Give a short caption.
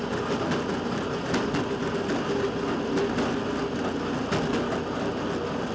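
A rail vehicle's engine running steadily as it rolls along the track. Wheel-on-rail noise and occasional clicks sound over the drone.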